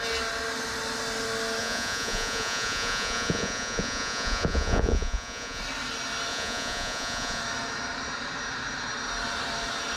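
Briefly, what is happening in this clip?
Triton plunge router running steadily, cutting a foam surfboard blank as it is guided along a profiling jig's rails. A few knocks break in along the way.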